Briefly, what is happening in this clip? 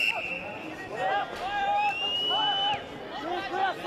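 Spectators chatting close by throughout, broken by several short blasts of an umpire's pea whistle.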